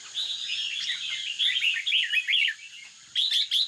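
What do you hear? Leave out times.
Caged red-whiskered bulbul of the northern Vietnamese type singing: quick strings of chirping, warbling notes with only short pauses.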